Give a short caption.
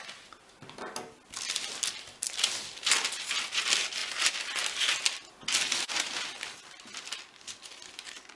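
Sheets of thin tracing paper rustling and crinkling irregularly as they are handled and moved on a table.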